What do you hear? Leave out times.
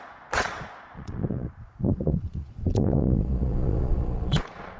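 Colt Model 1908 Vest Pocket pistol firing .25 ACP rounds.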